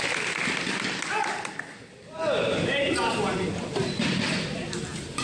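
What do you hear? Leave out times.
Spectators in a large gym applauding and cheering a won point.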